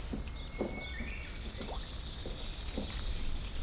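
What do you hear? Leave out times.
Steady high-pitched chorus of summer insects.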